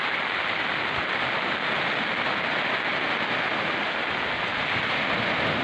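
Steady noise of heavy rain and storm surf breaking on the shore.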